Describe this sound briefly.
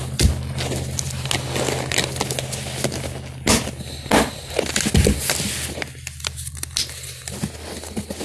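Handling noise from plastic wrestling action figures worked close to a phone.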